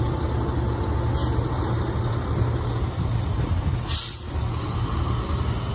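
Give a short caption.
Heavy fire truck diesel engines running as the trucks drive slowly past one after another, a steady low rumble.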